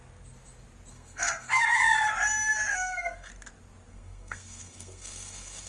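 A rooster crowing once: a single call of about two seconds with a drop in pitch at its end.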